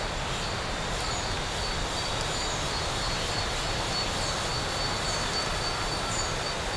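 Forest ambience: a steady high insect drone with a few brief, high falling chirps, over a soft hiss and low rumble.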